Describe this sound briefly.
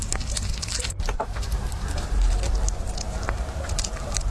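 Sugar glider chewing a whole roach: rapid, crisp crunching and clicking as its teeth break the insect's hard shell.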